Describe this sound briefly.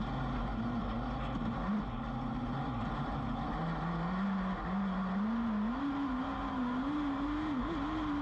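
Onboard sound of a 2WD autocross buggy's engine racing on dirt.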